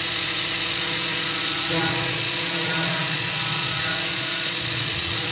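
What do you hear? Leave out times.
Tormach 440 CNC mill cutting aluminum with a 3/16-inch carbide end mill: the spindle and cut run continuously under a steady high hiss, while several whining tones shift in pitch as the machine moves through the toolpath.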